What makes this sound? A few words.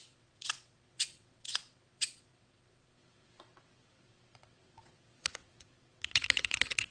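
mechanical keyboard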